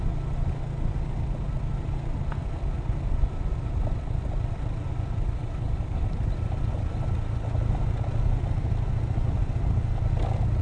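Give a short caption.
Motorcycle engine running at a steady cruise with a low, even drone, heard from the rider's seat along with road and wind noise.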